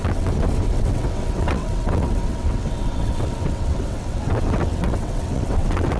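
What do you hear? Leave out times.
Wind buffeting the phone's microphone from a vehicle travelling at speed, over a low steady road and engine rumble with a faint steady whine.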